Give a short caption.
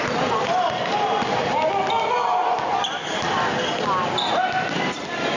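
A basketball being dribbled and bouncing on a hardwood gym floor during play, under the continuous voices of spectators and players calling out, all echoing in a large gymnasium.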